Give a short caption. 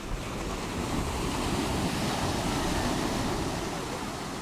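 Small sea waves breaking and washing up a pebble beach, swelling and easing.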